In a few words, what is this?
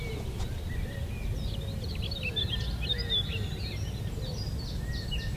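birds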